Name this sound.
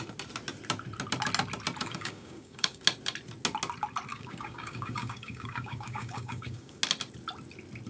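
tapping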